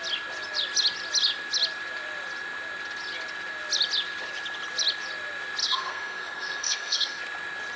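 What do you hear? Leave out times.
Small birds chirping.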